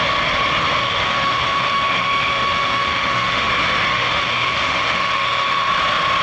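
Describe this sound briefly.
A taxiing B-52H Stratofortress, its eight TF33 turbofan engines running steadily at low taxi power: a constant loud jet whine over a broad rush of engine noise.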